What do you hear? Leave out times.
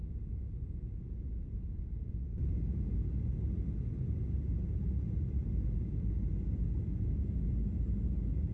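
Cabin noise of a Boeing 737 landing: a steady low rumble of engines and airflow.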